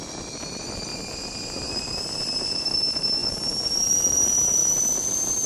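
Stovetop kettle whistling at the boil: a shrill whistle of several tones rising slowly in pitch and growing louder, over a steady rushing noise.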